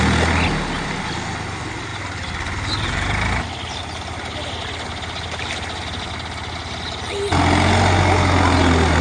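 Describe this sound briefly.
Diesel tractor engine running steadily under load while it drives a rotary tiller through a flooded rice paddy, a low even drone.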